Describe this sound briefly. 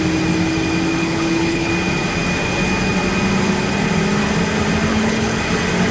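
Bell 429 twin-turbine helicopter spooling up: a steady high whine over lower tones that climb slowly and evenly in pitch as the engines and rotor gather speed.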